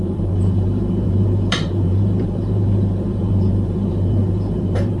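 A kitchen knife cutting the edge off a glazed lemon bar, with two short clicks of the blade against the surface beneath, about one and a half seconds in and again near the end. Under it a steady low hum stops about four and a half seconds in.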